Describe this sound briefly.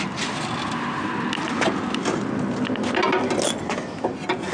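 Irregular metal knocks, clunks and scraping from a seized front brake drum on a 1967 Ford Galaxie 500 being twisted and pried loose; the brake shoes are rusted to the drum after years of sitting.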